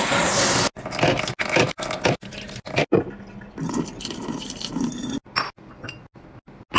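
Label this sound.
water tap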